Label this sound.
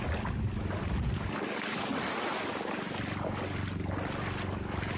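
wind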